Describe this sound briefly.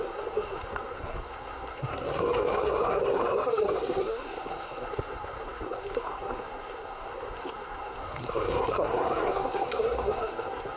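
A scuba diver breathing through a regulator underwater.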